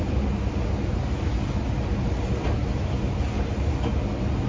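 Steady low rumble of commercial kitchen equipment running, with a few faint clinks.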